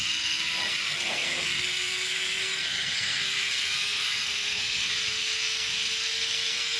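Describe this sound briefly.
Petzl zipline pulley rolling down a long steel cable: a loud whirring whine that rises in pitch as it picks up speed, holds.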